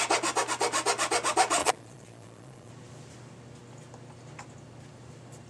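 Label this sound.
file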